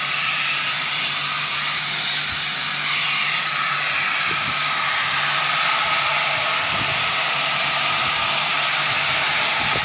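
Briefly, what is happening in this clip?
Pressure washer jet spraying water into the fins of an air compressor's aftercooler core, making a steady hiss with a low hum underneath.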